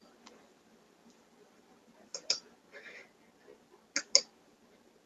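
Computer mouse clicks, two quick pairs a couple of seconds apart, over near-silent room tone.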